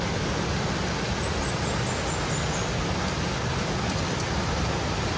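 Steady rushing of a mountain river flowing over rocks. A short run of faint high chirps comes about one and a half seconds in.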